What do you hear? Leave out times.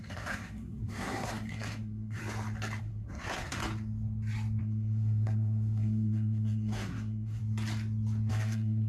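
Steel trowel scraping and smoothing Mapelastic cementitious waterproofing mortar over mesh, in many short, irregular strokes. A steady low hum runs underneath.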